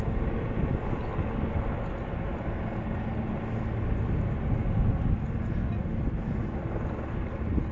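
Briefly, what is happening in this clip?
Steady drone of two helicopters flying in formation at a distance, mixed with wind buffeting the microphone.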